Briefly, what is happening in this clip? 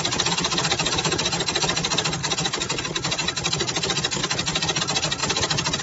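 Antique treadle sewing machine stitching fast and evenly, a rapid needle clatter of free-motion embroidery stitches filling in a leaf.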